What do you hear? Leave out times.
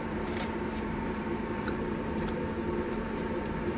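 A steady mechanical hum holding several fixed tones, with a few faint ticks.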